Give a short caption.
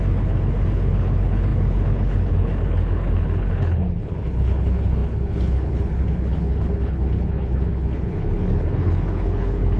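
Paccar MX-13 diesel engine of a Peterbilt 579 idling steadily at about 600 rpm, heard from inside the cab.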